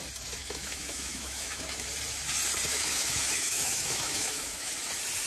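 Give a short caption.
An African elephant toppling a small tree with its trunk: branches and dry brush rustle and scrape, with a few sharp cracks, coming in several louder surges.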